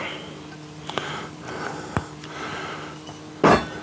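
Whisky poured from a glass bottle into a tasting glass: a faint trickle, then a small click about two seconds in. Near the end the glass bottle is set down on the wooden bar top with a short, ringing knock, the loudest sound.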